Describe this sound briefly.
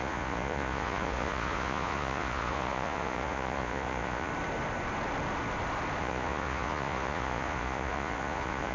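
Bixler 2 RC plane's electric brushless motor and 9x6 propeller running at a steady cruise throttle, a constant high whine over loud wind rush on the onboard camera's microphone.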